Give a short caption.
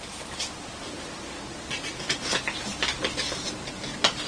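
Handling noise of a sock-in-progress and its yarn being tucked away.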